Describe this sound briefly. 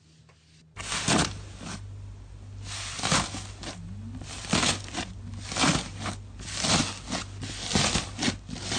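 Hands pressing, squeezing and stretching a tray of powder-dusted fluffy slime, giving crunchy, crackling squishes with each press.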